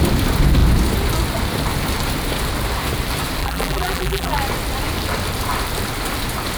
Aly., Ln., Sec., Xinyi Rd., Da’an Dist. - Thunderstorm
Thunderstorm, Traffic Sound
Da’an District, Taipei City, Taiwan